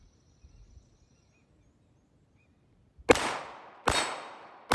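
Three pistol shots from an STI 2011 DVC Open 9mm race gun with a compensator, fired about a second apart starting around three seconds in. Each shot trails off with the metallic ring of a steel target plate being hit.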